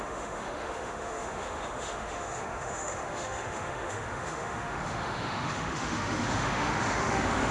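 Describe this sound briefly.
ATR 72-600 twin-turboprop on approach to land.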